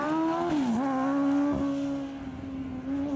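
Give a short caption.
Sports-racing car's engine revving hard as it accelerates away from a standing start.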